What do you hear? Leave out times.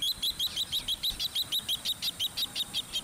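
Bronze-winged jacana calling.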